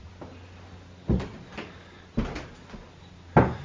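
Footsteps on a wooden plank floor: five or six thumps spaced roughly half a second to a second apart, the last the loudest, over a low steady hum.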